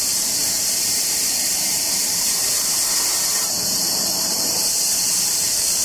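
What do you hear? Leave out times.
Band saw running, its blade cutting through a block of rosewood: a steady high hiss.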